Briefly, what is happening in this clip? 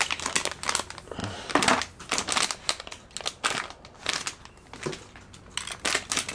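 Plastic packaging bag crinkling and rustling as it is handled and opened by hand, in irregular crackles.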